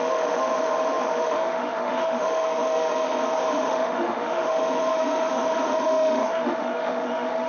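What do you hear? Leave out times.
Benchtop drill press running with a steady motor hum while the bit is fed into the metal part in several passes, heard as a high cutting hiss that comes and goes. There are a few sharp clicks.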